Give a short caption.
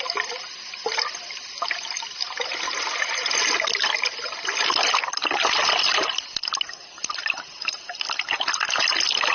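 Water splashing and lapping against a camera held at the surface while a person swims, with irregular splashes and drips.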